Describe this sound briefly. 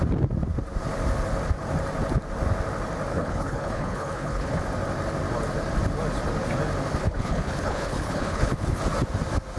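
Four-wheel-drive vehicle driving with its window down: steady engine and road rumble with wind buffeting the microphone.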